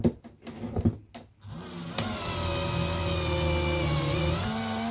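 Bosch cordless drill boring out a float-bowl screw thread in a soft pot-metal motorcycle carburetor body with a Helicoil kit's M4 drill bit, to take a thread insert. A few handling clicks come first, then about three seconds of steady motor whine whose pitch rises slightly just before it stops.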